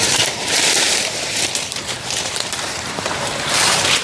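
Dry bean vines and twigs crackling and rustling in irregular bursts as they are pulled down and gathered by hand.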